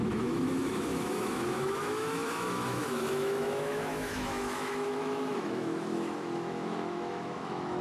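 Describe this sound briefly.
Drag-race car engine running loud and revving, its pitch climbing and dropping several times.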